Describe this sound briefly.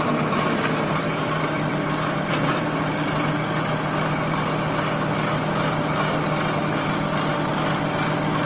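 Kubota SVL75 compact track loader's four-cylinder diesel engine running steadily as the machine drives and turns.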